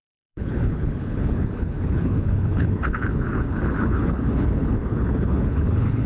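Wind rushing over the microphone with the engine of a 2014 Kawasaki Ninja 300 running underneath as the motorcycle is ridden along, starting after about half a second of silence.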